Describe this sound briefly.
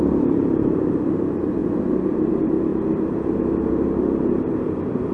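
Honda Forza 350 scooter's 330 cc single-cylinder engine running at moderate, fairly steady speed, heard from the rider's seat.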